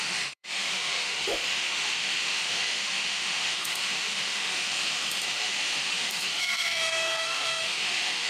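Steady, loud hiss of stone-yard machinery running, with a single knock about one and a half seconds in and a brief steady whistle-like tone around six and a half seconds in.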